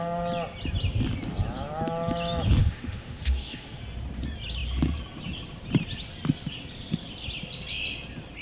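Wild turkeys calling in a field: two drawn-out calls about two seconds apart near the start, with songbirds chirping steadily behind and a few short clicks.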